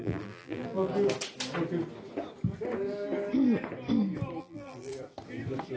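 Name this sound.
shouting voices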